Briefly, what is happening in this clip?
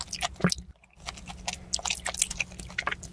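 Close-miked eating: crunchy bites and wet chewing of red-glazed fried chicken, a dense run of crackles and clicks broken by a few short silent gaps.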